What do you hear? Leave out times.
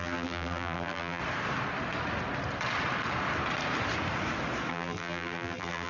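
Ice hockey rink play: skates scraping the ice over a steady arena hiss, with several sharp clacks of sticks striking the puck at uneven times.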